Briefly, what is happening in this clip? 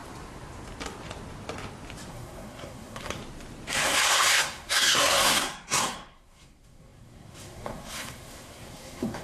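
Cordless DeWalt impact driver driving screws into the plywood sled, in two bursts.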